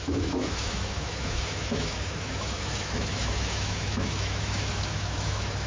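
Stir-fry of onion, pork, prawns and carrots sizzling steadily in a frying pan on full heat while a spatula stirs it, with a few short knocks of the spatula against the pan.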